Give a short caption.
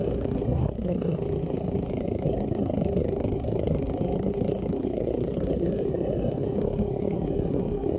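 Rental go-kart's small engine running steadily at speed, its pitch dipping and rising gently a few times.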